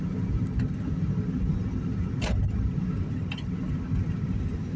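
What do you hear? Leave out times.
Car cabin noise while driving: a steady low rumble from the engine and tyres, broken by a few brief knocks.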